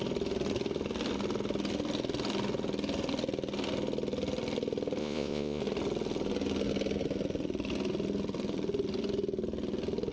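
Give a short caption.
Power hammer running steadily, rapidly striking a sheet-metal panel over a high-crown, nylon-topped lower die while the panel is moved about beneath it, with a constant machine hum.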